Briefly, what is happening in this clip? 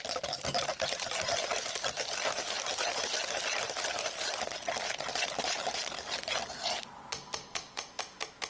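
Wire balloon whisk beating a creamed butter, sugar and vanilla mixture in a glass bowl: fast, continuous clicking and scraping of the wires against the glass.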